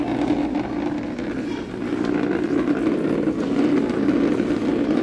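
Small plastic child's chair being pushed along a vinyl tile floor, its legs scraping in one continuous rough drag.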